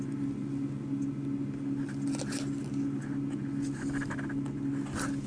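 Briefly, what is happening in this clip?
Handling noises from unpacking a pistol: scattered light rustles and clicks over a steady low hum.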